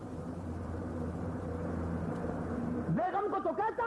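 A low, steady mechanical drone with a few held pitches, growing slightly louder, that stops about three seconds in as the man's voice resumes.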